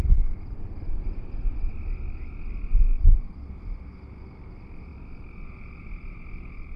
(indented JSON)
{
  "title": "Freedom, MD, USA - The Sunken Hum Broadcast 150 - Watching Lightning Bugs and Listening to Crickets - 30 May 2013",
  "date": "2013-05-29 22:00:00",
  "description": "The sounds on the backproch of my brother's house in Maryland.",
  "latitude": "39.38",
  "longitude": "-76.93",
  "altitude": "146",
  "timezone": "America/New_York"
}